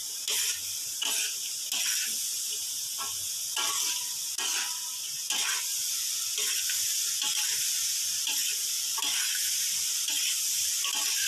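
Stir-fry of pea pods, shrimp and tempeh sizzling in a large metal wok, with a metal spatula scraping across the pan and turning the food in repeated strokes, a little more than one a second, over a steady frying hiss.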